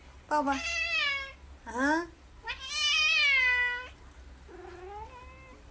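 Cat meowing loudly three times: a meow, a short rising one, then a long drawn-out yowl, the loudest of the three. A fainter, lower voice follows near the end.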